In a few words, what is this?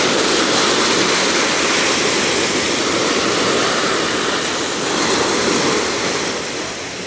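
ocean waves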